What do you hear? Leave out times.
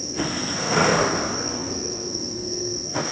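1954 oval-window Volkswagen Beetle's air-cooled flat-four engine.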